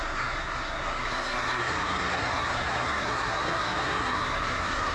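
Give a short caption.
Mercedes-Benz Actros truck's diesel engine running steadily as the truck moves forward at walking pace, heard from inside the cab.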